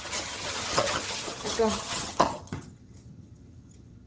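Packaging rustling and crackling as items are unwrapped from a cake-decorating kit, with scattered sharp crackles; the rustling stops a little under three seconds in.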